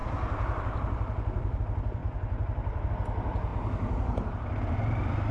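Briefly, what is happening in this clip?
Honda Grom's small single-cylinder engine heard from the saddle.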